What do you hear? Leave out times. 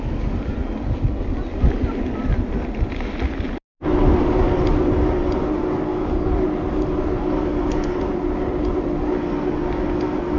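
Riding an electric mountain bike: wind buffeting the handlebar-mounted microphone and tyres rolling on the road, with a faint steady whine of the drive.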